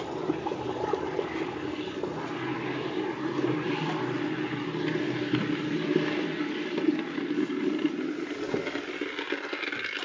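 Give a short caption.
Hot investment-casting flask held under water in a bucket.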